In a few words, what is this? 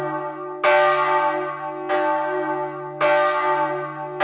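church bell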